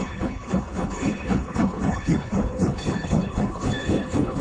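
Steam locomotive working as it passes close, its exhaust chuffing in a regular beat of about three a second over a steady hiss of steam.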